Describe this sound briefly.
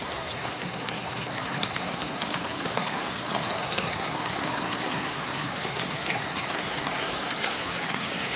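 HO-scale model freight train running over the layout track, its wagon wheels giving a steady rattle of many small clicks over the rails and joints.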